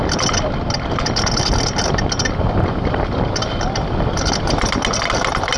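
Gravity cart rolling fast downhill on asphalt: a steady rush of wheel and road noise with clattering rattles from the cart, busier and louder near the end.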